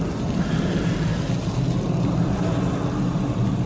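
Water spraying steadily from a garden hose through a hose-end foam sprayer onto a car's soapy body, over a steady low rumble.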